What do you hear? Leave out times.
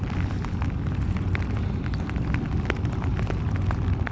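Wind rumbling on the microphone.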